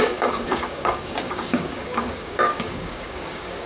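Pieces of fried chicken tipped from a plate into a pressure cooker of frying masala and stirred in with a wooden spatula. There is a string of about eight soft knocks and taps in the first two and a half seconds over a faint sizzle, then only the low sizzle.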